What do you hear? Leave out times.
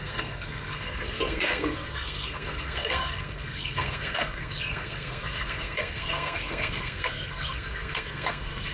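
A knife blade scraping and tapping on a wooden chopping block while cutting up raw fish. The sound is faint, with irregular sharp taps.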